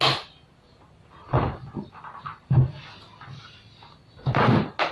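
About five sharp plastic clacks and knocks as a flat mop's metal handle is fitted into its plastic mop head and the mop is moved about on a table. The loudest knocks come just after the start and again in a quick pair near the end, with light rustling in between.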